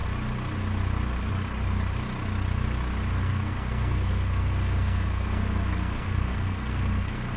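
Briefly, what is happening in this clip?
Small boat's outboard motor running steadily under way, a constant low engine note that does not change in pitch or level.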